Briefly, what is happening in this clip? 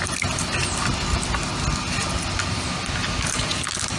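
Young raccoon chewing crunchy food, a run of irregular small crunches and clicks.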